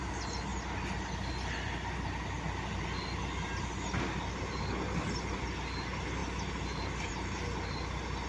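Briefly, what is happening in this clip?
Marcopolo double-decker coach idling at the platform: a steady engine and air-conditioning hum holding a constant tone.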